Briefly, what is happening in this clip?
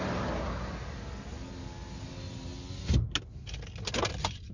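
Car driving, heard from inside the cabin: a steady low engine and road rumble.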